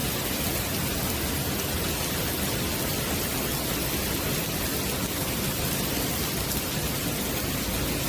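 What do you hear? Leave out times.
Heavy rain falling steadily onto a wet wooden deck and the trees around it, a dense, even hiss.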